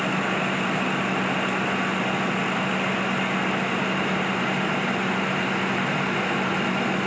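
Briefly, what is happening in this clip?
Wood chipper driven by an electric motor, running steadily: an even, loud mechanical whirr with a constant low hum beneath it.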